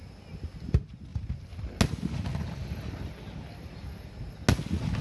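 Aerial fireworks shells bursting overhead: three sharp bangs, about a second in, two seconds in and near the end, the middle one loudest, each trailing off in a low rolling rumble.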